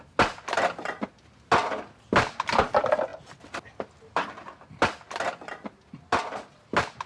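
Irregular clattering and knocking of hard objects being handled, a dozen or so sharp knocks at uneven intervals, some with a brief ring after them.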